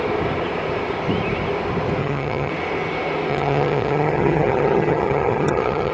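Airbus A400M's four turboprop engines running at a steady, unchanging pitch.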